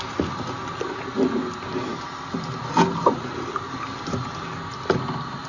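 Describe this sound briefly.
Thick hareesa being stirred with a wooden spoon in an aluminium pot, just after the hot ghee tempering went in. Irregular knocks and clicks of the spoon against the pot sound over a steady low hiss.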